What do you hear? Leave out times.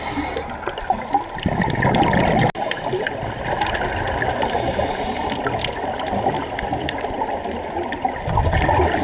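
Underwater audio of scuba divers' regulator exhaust bubbles gurgling and rushing, muffled through the camera housing.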